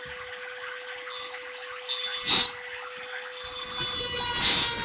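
BORT BCT-140 rotary tool running with a small cut-off disc, its motor giving a steady whine, while the disc bites into a thin duralumin plate in three bursts of harsh grinding hiss. The last burst is the longest and loudest, starting about three and a half seconds in.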